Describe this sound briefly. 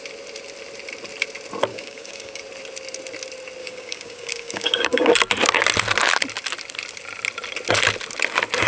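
Water heard through an underwater camera: many sharp crackling clicks, with two longer bursts of rushing, bubbling water.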